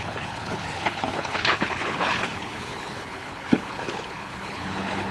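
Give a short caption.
Toyota FJ Cruiser's 4.0-litre V6 running at a low, steady crawl as the truck climbs a rocky track, tyres crunching over loose stones.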